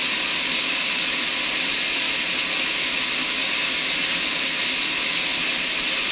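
Sawmill saw running steadily, a constant hiss that does not change or break.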